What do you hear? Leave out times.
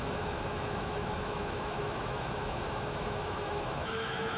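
F-22 Raptor jet engines running on the ground: a steady high whine over continuous rushing noise.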